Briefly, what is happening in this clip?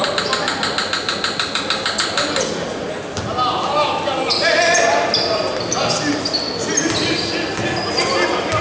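Basketball game sounds echoing in a large hall: the ball bouncing, shoes on the court and players' and spectators' voices.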